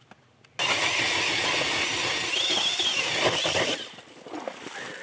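Power ice auger boring a hole through the ice, loud and steady, starting abruptly about half a second in and stopping about three and a half seconds in.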